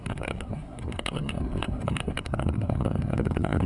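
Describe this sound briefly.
Mountain bike rolling fast over a gravel dirt road: tyre rumble and rattling from the bike, with wind buffeting the camera's microphone.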